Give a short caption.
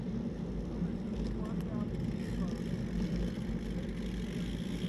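Steady wind rush over a bicycle-mounted camera's microphone while riding a road bike at speed, with low road and tyre rumble underneath.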